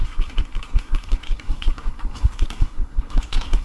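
Typing on a computer keyboard: a rapid, continuous run of keystroke clicks.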